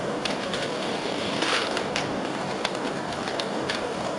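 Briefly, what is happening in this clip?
Electric bug zapper's high-voltage grid snapping irregularly as insects strike it.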